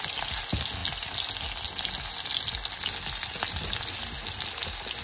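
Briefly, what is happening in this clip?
Onion slices sizzling and crackling in hot mustard oil in an iron kadhai: a steady frying hiss with many small irregular pops.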